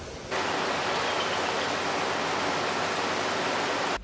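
A loud, steady rushing hiss with no pitch or rhythm to it. It starts abruptly about half a second in and cuts off suddenly at the end.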